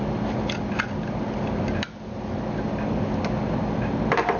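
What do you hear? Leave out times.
Small metal and plastic parts of a KSC Glock 18C airsoft pistol's frame and trigger group clicking and clinking as they are handled and set down on a wooden table, scattered light clicks over a steady low hum.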